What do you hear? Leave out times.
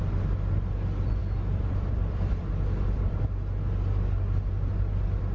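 Passenger ferry's engine running with a steady low drone under wind and water noise on the open deck.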